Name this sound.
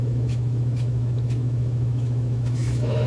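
teeth aligner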